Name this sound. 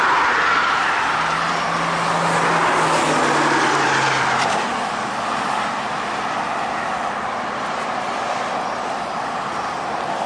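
road traffic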